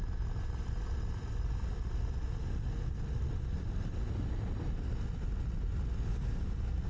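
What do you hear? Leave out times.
Royal Enfield 650's parallel-twin engine running steadily at cruising speed, mixed with heavy wind rush over the microphone.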